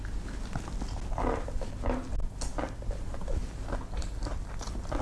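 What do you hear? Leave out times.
Chewing and biting crispy fried fish, with many irregular short crunches over a steady low hum.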